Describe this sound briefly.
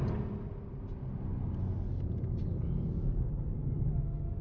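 BMW G80 M3's twin-turbo straight-six accelerating, heard from inside the cabin.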